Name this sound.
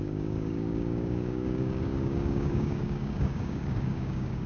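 motorcycle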